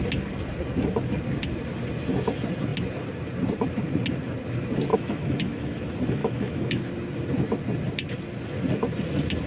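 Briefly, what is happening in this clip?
Car cabin while driving on a wet road in heavy rain: steady road and engine noise with tyres on wet asphalt, and scattered sharp ticks against the windshield.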